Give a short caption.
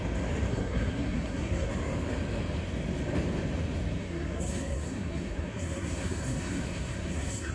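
Freight train's covered hopper cars rolling past at steady speed: a continuous rumble of steel wheels on rail, with rhythmic clacking over rail joints and sharper clicks and knocks from the car couplings and trucks.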